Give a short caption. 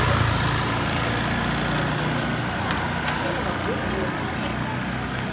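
A motorbike passes close by.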